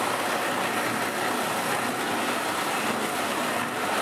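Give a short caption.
50-litre meat bowl cutter running steadily, its knives spinning in the turning bowl as they chop chicken meat and ice into an emulsion, with a couple of steady tones over the machine noise.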